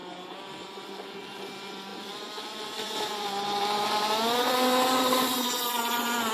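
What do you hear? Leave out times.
Radio-controlled Pro Boat Rockstar 48 catamaran running across the water, its brushless electric motor whining.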